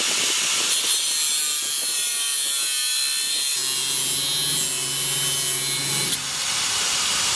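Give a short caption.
4.5-inch angle grinder cutting a small notch into the sheet-steel wheel well of a pickup, the disc screeching through the metal.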